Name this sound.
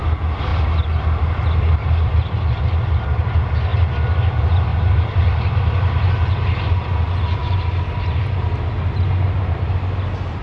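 diesel locomotive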